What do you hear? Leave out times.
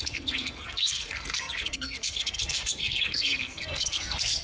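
Flock of budgerigars chirping without a pause, many short calls overlapping.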